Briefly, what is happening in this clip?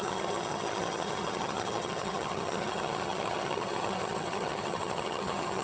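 Kearney & Trecker 2HL milling machine running steadily, its cutter taking a 30-thousandths-deep pass across a cast iron straight edge.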